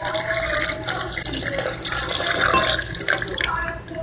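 Water poured in a stream into a glass blender jar onto chopped apple pieces, splashing and trickling; the pour tapers off about three seconds in.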